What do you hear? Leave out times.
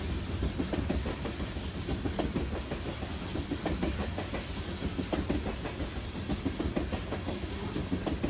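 Long freight train of gondola cars rolling past at steady speed, its steel wheels rumbling and clicking over the rails in a continuous rhythm.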